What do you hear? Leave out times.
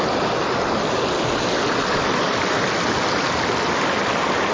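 River water rushing steadily over a rocky rapid, an even, unbroken white-water noise.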